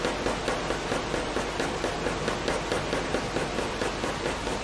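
Staedtler Mars Lumograph graphite pencil scratching on hot-press watercolour paper in short, quick strokes, about four or five a second, as fur is hatched in.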